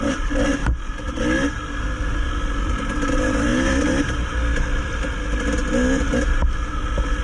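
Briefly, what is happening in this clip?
Dirt bike engine revving up and down under changing throttle while riding a rough trail.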